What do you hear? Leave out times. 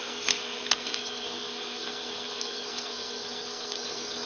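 A steady low buzzing hum with scattered sharp clicks and taps as paper stencils and card masks are laid on and lifted off a canvas.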